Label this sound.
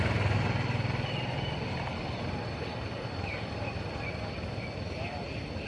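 vehicle engine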